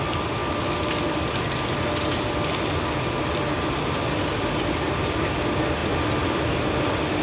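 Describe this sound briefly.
Passenger train with a WAP-4 electric locomotive: a steady rumble with a few faint steady whining tones, getting slightly louder.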